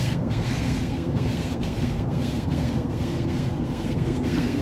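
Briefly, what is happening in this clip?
Paper towel rubbing across the oiled flat-top of a Blackstone griddle in steady wiping strokes, spreading oil to season the cooking surface.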